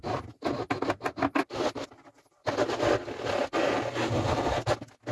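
Brushless cordless drill/driver driving M3 screws into a 3D-printed plastic hull, running in short bursts with brief stops, with a short pause about two and a half seconds in.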